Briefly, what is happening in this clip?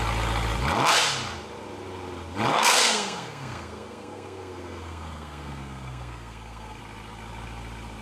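BMW E92 M3's 4.0-litre S65 V8 idling with about ten quick throttle blips, each a sharp rise and fall in revs. A steadier, louder stretch of running comes before the last two blips.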